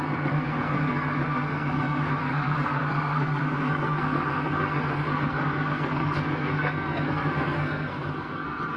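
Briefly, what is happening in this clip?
Electric water-pump motor running steadily, driving a car alternator through a V-belt.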